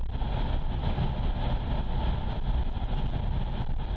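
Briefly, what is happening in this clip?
Car driving steadily along an open road: constant engine and tyre rumble, heaviest in the low end, with a hiss over it.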